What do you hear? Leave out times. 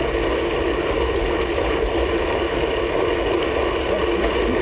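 Steady rush of wind over the microphone and road noise from a road bike riding at speed in a group of cyclists, with a constant low rumble.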